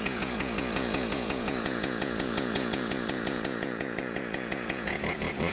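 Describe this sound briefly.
Husqvarna two-stroke chainsaw running just after starting, its throttle blipped up and down a few times.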